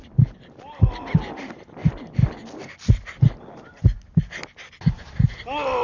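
A thudding heartbeat-like rhythm, low thumps in lub-dub pairs about once a second, with a faint cry about half a second in and a loud, falling cry from a person near the end.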